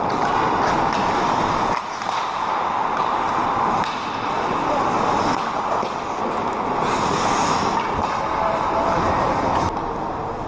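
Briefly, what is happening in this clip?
Ice hockey skates scraping and carving on rink ice.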